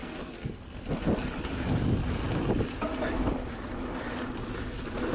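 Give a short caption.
Canyon Spectral full-suspension mountain bike riding fast down a dirt trail: tyres rolling over packed dirt and leaves, with the bike clattering and knocking over bumps throughout.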